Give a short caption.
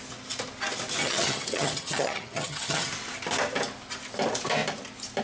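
Light metallic clinks and knocks at irregular intervals as the sheet-metal chassis of a TV/VCR combo's VCR deck and its circuit boards are handled and shifted, over a faint steady hum.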